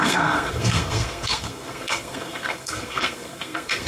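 Close-up chewing of a caramel crunch brownie protein bar with crunchy bits: irregular soft crunches and wet mouth clicks, with a low murmur or two in the first second.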